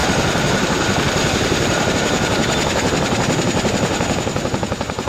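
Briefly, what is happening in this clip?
AH-64 Apache attack helicopters running on the ground with rotors turning: a loud, fast rotor chop over a steady high turbine whine.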